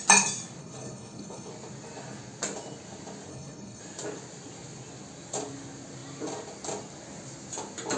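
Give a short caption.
Steel kitchen utensils clinking and clanking: a spoon against small steel bowls, and small pots and plates being set down, in irregular clinks with a few louder clanks scattered through.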